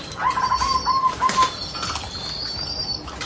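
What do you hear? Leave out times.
Zebra dove cooing.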